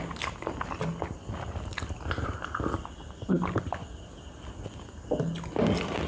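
Close-miked mouth sounds of eating rice and beef curry by hand: wet chewing, biting and lip smacks, with swallows from a glass of cold drink around the middle.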